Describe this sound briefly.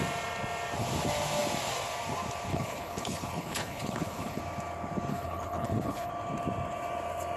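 O gauge model locomotives, a Thomas the Tank Engine and a BNSF diesel, running on the layout track: a steady whine from the motors and gears over a low rumble.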